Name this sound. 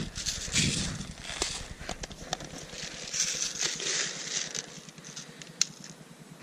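grass rustling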